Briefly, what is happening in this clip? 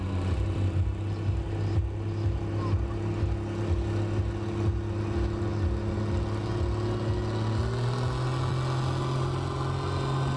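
Valmet farm tractor's diesel engine running hard under full load as it drags a weighted pulling sled.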